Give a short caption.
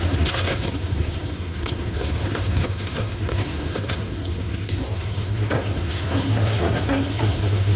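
Spaghetti frying in oil in a pan on a gas stove, a steady sizzle over a low hum.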